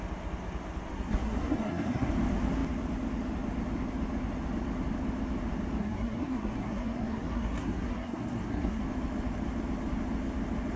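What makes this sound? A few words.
diesel locomotive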